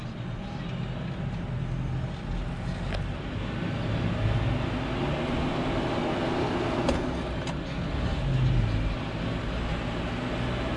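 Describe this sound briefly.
Kia Bongo 3 light truck driving along the road: steady diesel engine and road noise, the engine note shifting in pitch a few times.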